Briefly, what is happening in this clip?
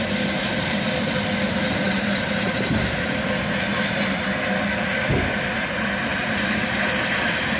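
Engine-driven machinery running with a steady, unchanging drone.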